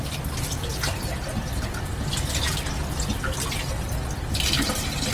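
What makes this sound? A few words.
water tap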